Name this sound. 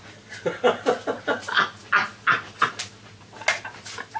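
electrode water heater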